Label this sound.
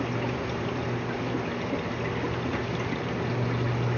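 hum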